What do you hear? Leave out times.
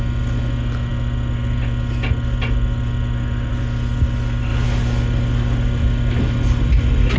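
Steady electrical hum from a stationary Chichibu Railway 7500 series electric train's onboard equipment, heard from the cab.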